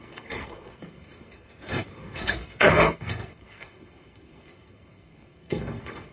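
Blouse cloth being unfolded, flapped out and smoothed flat on a wooden table: a handful of short rustles and soft flaps with quiet gaps between, the sharpest near the end.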